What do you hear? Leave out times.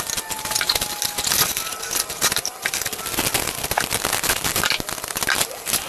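Cardboard box packaging being handled and unpacked: the inner cardboard tray slid out of its box, with a steady run of small rustles, crinkles and clicks.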